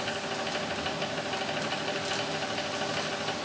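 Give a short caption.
Steady mechanical hum with several held tones from a running wall-mounted split air conditioner, with a few faint clicks.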